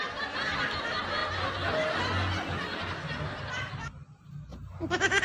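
A crowd of people laughing together for about four seconds, then dying away; after a short lull a single voice is heard briefly near the end.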